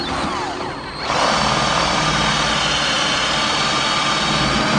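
Cordless drill spinning, then running steadily with a high whine from about a second in. It is being used to clear out the weatherstrip groove of a PVC window sash.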